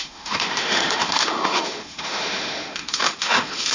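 Irregular clicks, ticks and light crackles of a cracked, thin clear plastic RC-plane canopy being handled and flexed in the hands, in quick clusters.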